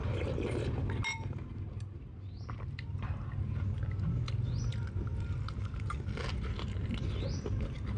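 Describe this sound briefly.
Close-up eating sounds: chewing, with many small wet clicks.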